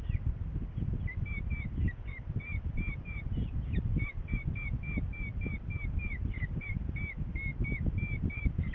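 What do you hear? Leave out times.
Falcons calling at the nest during a feeding.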